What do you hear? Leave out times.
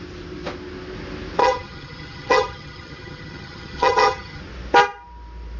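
Pairs of electric snail horns, a Hella Midnight Black twin-tone set and a Denso Power Tone set, sounded in short toots, each a two-note chord.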